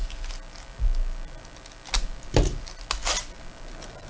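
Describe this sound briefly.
Foil wrapper of a Bowman Chrome trading-card pack being torn open and handled.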